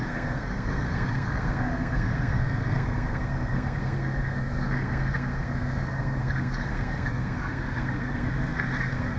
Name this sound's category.
Soundscapes > Nature